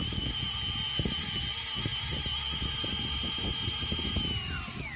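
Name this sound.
quadcopter motors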